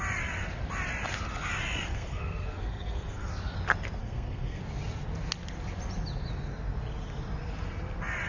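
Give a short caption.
A bird calling.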